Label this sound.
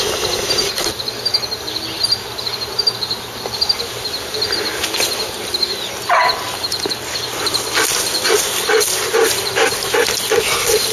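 insect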